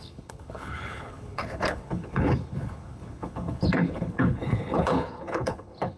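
A 10 mm wrench undoing the bolts of a car door's window-glass guide: irregular metallic clicks and knocks in several short clusters, with a brief squeak about half a second in.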